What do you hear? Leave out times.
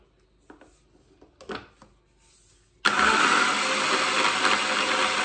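Bosch hand blender's motor running in its chopper bowl, chopping parsley for pesto.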